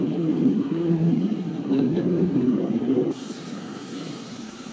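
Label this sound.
rumble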